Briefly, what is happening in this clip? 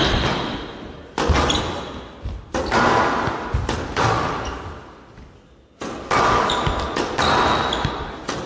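Squash rally on a glass show court.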